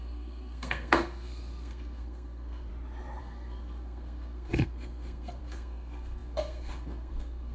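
A few isolated knocks and clicks of handling a ceramic mug, two close together about a second in and single ones near the middle and after six seconds, over a steady low hum.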